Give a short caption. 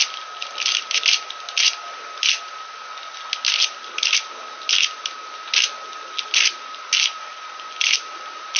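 GiiKER i3SE smart cube (a 3×3 Rubik's-type puzzle cube) being turned by hand.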